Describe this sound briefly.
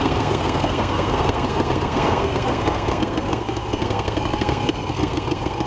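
Harley-Davidson Iron 883 Sportster's air-cooled V-twin, fitted with an aftermarket Guerrilla exhaust, running while riding at city speed.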